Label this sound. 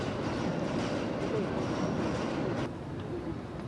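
city ambience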